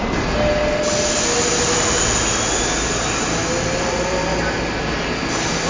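R68 subway train at an underground station platform, pulling out: the steady rumble and hiss of the train, with a two-note falling door chime about half a second in and a faint rising whine near the middle as it begins to move.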